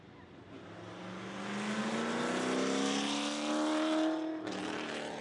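Holden VE Commodore V8 Supercar's naturally aspirated 5.0-litre V8 accelerating hard as it passes, its note rising steadily in pitch and growing loud. It drops away abruptly about four and a half seconds in.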